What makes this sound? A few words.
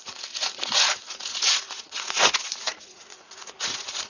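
plastic bag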